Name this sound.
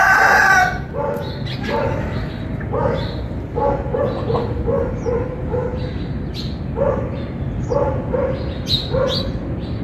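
animal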